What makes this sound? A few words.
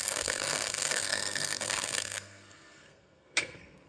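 angle grinder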